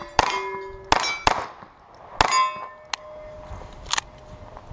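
Quick .22 LR shots from a Ruger rimfire pistol, about five in the first two and a half seconds, with the hit steel plates ringing after them. After that the firing mostly stops with only a few weaker cracks: the pistol has jammed with a double feed.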